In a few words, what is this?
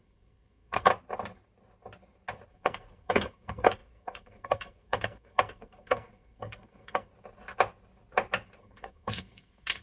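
screwdriver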